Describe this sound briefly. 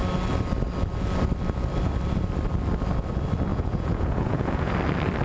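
DJI Phantom quadcopter's motors and propellers whining steadily while it hovers, heard from the camera slung beneath it, the pitch wavering slightly as the motors adjust.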